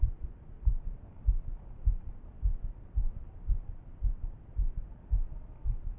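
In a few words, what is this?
footsteps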